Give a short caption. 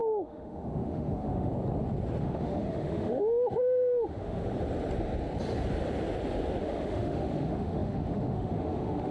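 Heavy surf breaking and washing up the beach, mixed with strong wind buffeting the microphone in a steady loud rush.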